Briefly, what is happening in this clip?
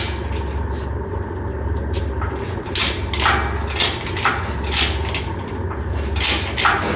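Irregular light metallic clicks and clinks, a couple of dozen spread unevenly, from parts and tools being handled while an engine is worked out of a truck's engine bay, over a steady low hum.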